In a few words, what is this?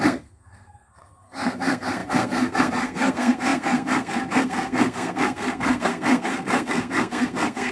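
hand saw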